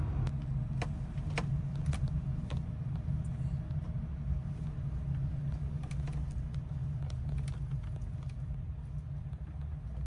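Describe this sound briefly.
Steady low rumble of a moving vehicle.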